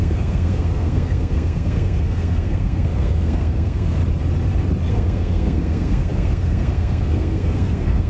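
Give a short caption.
Steady low rumble of a car's engine and tyres heard from inside the cabin while it drives along a street.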